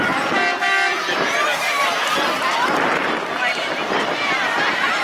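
A semi truck's horn gives one short blast about half a second in, over the chatter of a crowd of spectators.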